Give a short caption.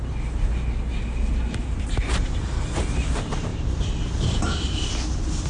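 Scattered light knocks and clicks over a steady low hum, as from a phone being handled and moved.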